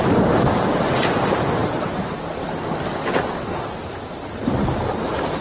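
Ocean waves and wind: a rushing noise that swells and fades, with a few faint short high sounds over it.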